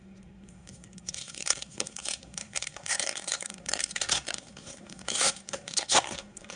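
Foil wrapper of an Upper Deck hockey card pack being torn open and crinkled by hand, a dense crackling rustle starting about a second in, with the loudest tears near the end.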